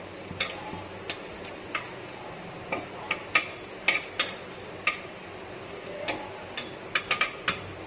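Whole spices frying in hot oil in a kadai, stirred with a metal spatula, give irregular sharp clicks and pops over a low steady background.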